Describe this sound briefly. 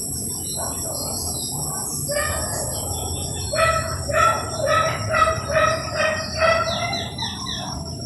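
Domestic chickens calling.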